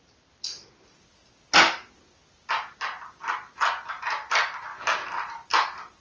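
Clear plastic blister-pack tray being handled. There is a sharp click just before one and a half seconds in, then a string of light crinkles and taps as fingers work tiny plastic miniature pastries in and out of its compartments.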